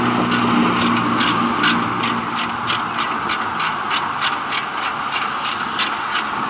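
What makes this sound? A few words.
ratchet wrench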